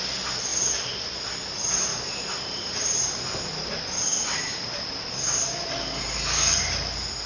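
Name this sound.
insect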